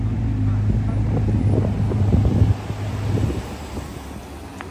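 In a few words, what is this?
car engine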